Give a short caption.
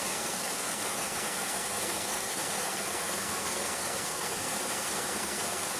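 Small creek waterfall pouring into a rock pool: a steady, unbroken rush of falling water.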